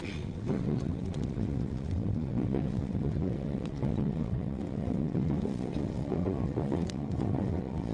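Tokyu Toyoko Line train running, heard from inside its cab: a steady rumble of wheels on rail, with a few sharp clicks scattered through it.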